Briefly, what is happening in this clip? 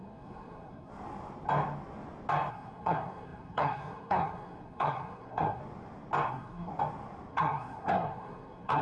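Plate-loaded leg press sled clanking through repetitions.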